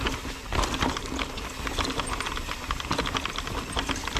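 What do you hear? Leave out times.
Mountain bike descending a rocky dirt trail: a steady rush of tyre and trail noise with constant rattling and clatter from the bike over rocks and roots, and wind on the microphone.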